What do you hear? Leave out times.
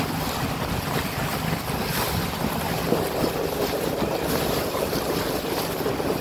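A boat engine running with a steady low hum, water rushing past the hull, and wind buffeting the microphone.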